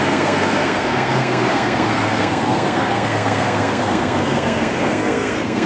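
Engines of several demolition-derby race cars and trucks running together as a loud, steady drone while the pack laps the track.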